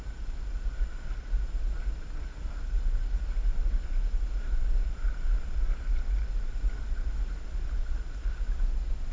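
Wind buffeting the action-camera microphone, a low, uneven rumble, with a faint steady high whine underneath.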